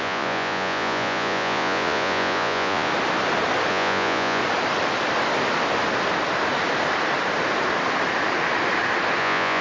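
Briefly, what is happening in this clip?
A steady, even rushing noise that continues unchanged.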